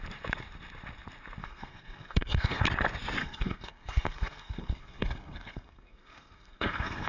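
Rubbing, scraping and knocking on a camera strapped to a dog's back as a man's hand rubs and pats the dog, with one sharp knock about two and a half seconds in and a longer burst of rubbing near the end.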